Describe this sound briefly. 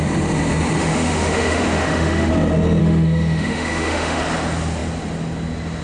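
Diesel train engine running with a steady low throb.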